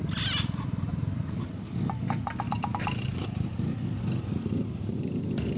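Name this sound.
motorcycle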